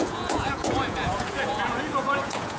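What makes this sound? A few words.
claps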